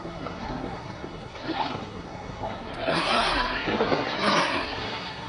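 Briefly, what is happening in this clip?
Sea water washing and splashing in irregular surges, with no engine or other steady tone.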